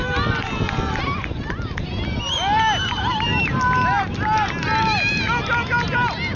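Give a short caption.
Several people shouting at a soccer game, many raised calls overlapping.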